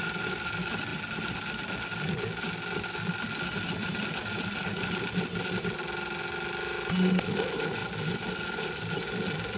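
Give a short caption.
M3D Micro 3D printer's stepper motors running during a print.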